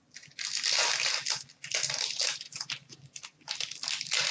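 Foil wrapper of a hockey card pack crinkling and tearing as it is handled and ripped open by hand, in three bursts of rustling about a second each.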